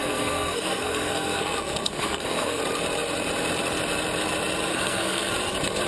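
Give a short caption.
Off-road buggy engine running hard on a dirt trail, its pitch climbing and dropping again and again as the throttle is opened and eased off.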